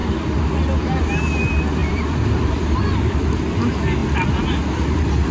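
Steady low rumble of wind on the microphone at the beach, mixed with the wash of surf, with faint distant voices of beachgoers and children.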